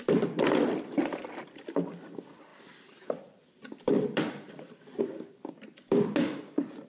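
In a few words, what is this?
water bottle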